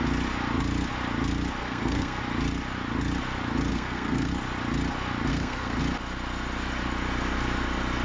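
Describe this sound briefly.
A Generac 5939 (GP5500) portable gasoline generator's single-cylinder engine running loudly.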